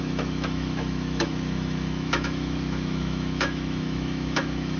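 Sharp metal clicks and taps, about eight spread through, as the metal cover of an electrical panel is handled and fitted back on, over a steady engine hum.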